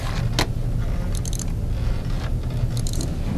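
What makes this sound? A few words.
clicks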